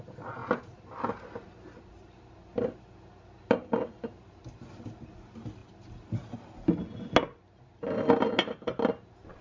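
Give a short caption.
Oil bottles being set down and shifted on a ceramic-tile kitchen counter: scattered knocks and glassy clinks, some coming in quick clusters.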